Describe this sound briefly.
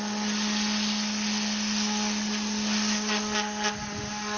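Pneumatic tornado-style cleaning gun blasting compressed air: a loud, steady hiss with a steady buzzing hum from the whirling nozzle tube.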